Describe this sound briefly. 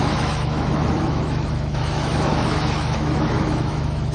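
Carpet-cleaning extraction wand sucking air and water up its vacuum hose as it is drawn across the carpet.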